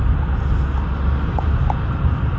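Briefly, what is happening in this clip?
Steady low rumble of a car driving on a highway, tyre and engine noise heard from inside the cabin.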